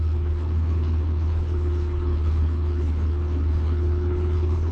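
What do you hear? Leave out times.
Mercedes-Benz Unimog's diesel engine running with a steady deep drone.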